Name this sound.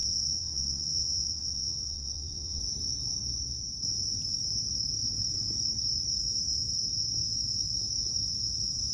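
sizzling pan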